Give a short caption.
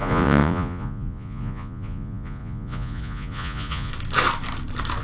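Tearing and crinkling of card packaging as a hobby box of football trading cards is ripped open and its foil-wrapped packs are handled: a run of short, irregular rips and rustles.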